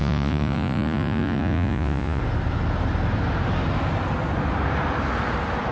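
Steady engine and road noise heard from inside a moving car through a dashcam's microphone, with no impacts.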